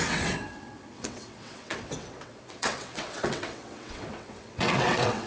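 Kitchen oven door and metal oven rack being handled: a few light knocks and clicks, then a louder, sharper knock with a short rattle about four and a half seconds in.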